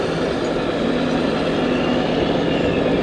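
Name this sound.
RC truck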